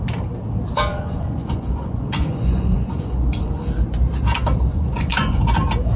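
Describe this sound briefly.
Scattered metal clicks and clinks as a front brake caliper is worked back over new pads and its bolt fitted by hand. A few knocks are sharper, one with a brief metallic ring.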